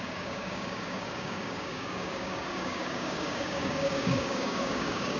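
Portable commercial dehumidifier running with a steady fan whir and hum, louder in the second half. A brief low falling sound comes a little past the middle.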